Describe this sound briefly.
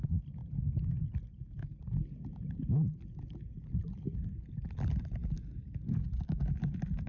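Water sound picked up by a camera held underwater while snorkeling: a muffled low rumble of water moving around the camera, with scattered sharp clicks.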